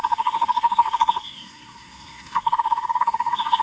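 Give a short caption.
Takur bukit barbet calling.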